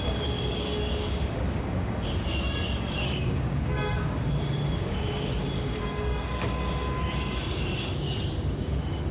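Tyre-changing machine at work, a steady mechanical rumble with repeated high squeals of the rubber tyre against the steel rim, and a sharp click a little past the middle.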